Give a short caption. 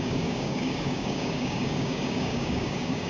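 Running noise of an 81-760/761 "Oka" metro train heard from inside the passenger car as it travels through the tunnel: a steady, dense rumble of wheels on rail and running gear.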